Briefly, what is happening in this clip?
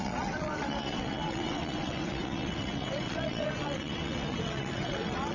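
A motor vehicle's engine running steadily amid street traffic noise, with voices of people nearby.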